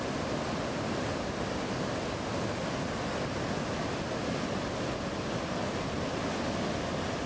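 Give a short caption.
A flooded river pouring as white water through a rocky gorge and over a cascade, making a loud, steady rush of churning water.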